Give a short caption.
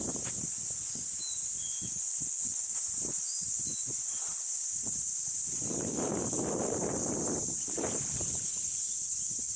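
Steady, high-pitched insect buzz running without a break.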